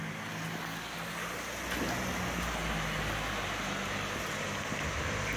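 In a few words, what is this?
rain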